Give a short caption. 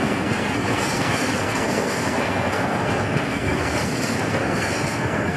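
Freight wagons, Polybulk covered hoppers and tank wagons, rolling past close by: a steady, loud rumble of wheels on the rails with a clatter over the rail joints.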